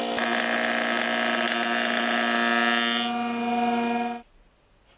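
Kity 636 jointer running with a steady hum while its cutter head planes a 2.5 mm pass off a block of ash. The high cutting noise eases off about three seconds in, and the whole sound stops abruptly about four and a half seconds in.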